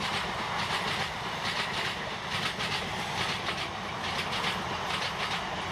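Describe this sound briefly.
Indian Railways MEMU electric train passing close at speed, its wheels clattering over the rail joints in a quick, even rhythm.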